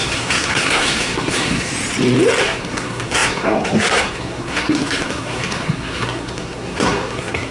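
Plastic packaging being handled: a padded poly mailer and the clear plastic wrap around a handbag crinkling and rustling, with sharp crackles about two and a half, four, and seven seconds in as the wrapping is pulled apart.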